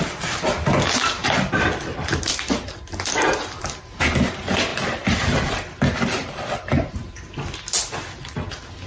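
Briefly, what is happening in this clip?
Hands squeezing, stretching and kneading freshly activated glue slime, with irregular sticky squelches and crackles and soft pats against the tabletop.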